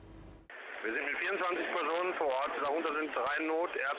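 A man speaking over a telephone line, his voice thin and cut off above the middle range, starting just under a second in after a moment of low background rumble.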